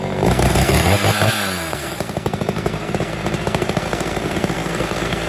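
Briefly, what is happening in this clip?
Ported Homelite Super XL Auto two-stroke chainsaw idling.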